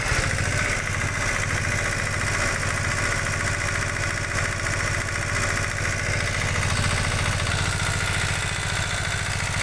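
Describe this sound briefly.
Piaggio Ape three-wheeler's single-cylinder engine running steadily at idle after a full rebuild. The sound stays even.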